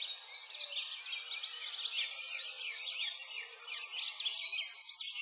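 Many birds chirping and singing at once, a dense chorus of short, quick chirps.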